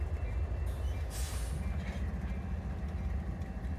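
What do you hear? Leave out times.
Norfolk Southern diesel locomotives passing close by, their engines running with a deep steady rumble that grows louder as they draw near. A bell rings steadily through the first part.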